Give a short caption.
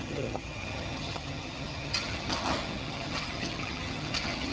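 Steady low hum of an idling vehicle engine, with a few short knocks and clatter as a stretcher is wheeled out.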